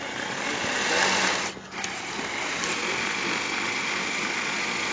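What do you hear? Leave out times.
Scale RC rock crawlers' electric motors and geared drivetrains whirring as the trucks creep over rocks.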